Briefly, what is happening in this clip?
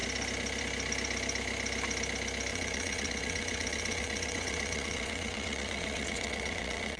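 Car engine idling steadily.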